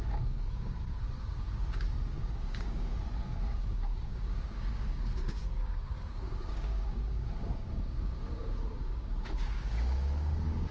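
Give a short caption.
A Subaru driving along a rough dirt track, heard from on board: a low rumble of engine and tyres, with scattered knocks and rattles over the bumps.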